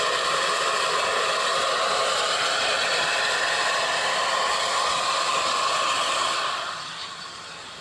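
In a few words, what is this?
steam train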